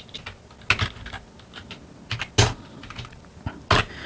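Computer keyboard typing: a handful of faint, scattered keystrokes, the loudest about two and a half seconds in and just before the end.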